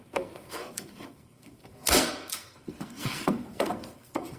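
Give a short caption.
Manual Arrow staple gun firing staples through cedar strips into the canoe forms.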